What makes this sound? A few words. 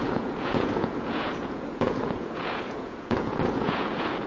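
fireworks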